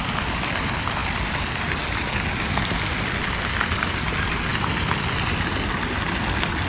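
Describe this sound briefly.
Ornamental fountain jets splashing steadily into a stone-edged pond, an even rain-like hiss of falling spray.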